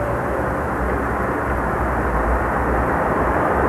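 Steady background rumble and hiss, with no distinct event.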